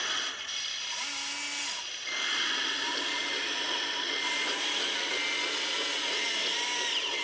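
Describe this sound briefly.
Electric drive motors and gearboxes of a radio-controlled Liebherr LR 634 crawler loader whining as it works, the pitch shifting as it moves.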